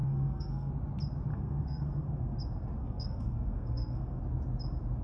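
A cricket chirping at an even pace, about three short high chirps every two seconds, over a low steady hum.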